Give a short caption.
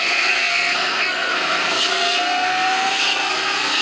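Race kart's motor running at speed on the track.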